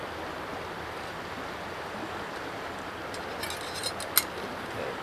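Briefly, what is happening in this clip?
A few small sharp clicks as a fire piston is handled and opened.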